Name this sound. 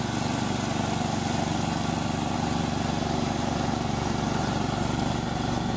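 lawn mower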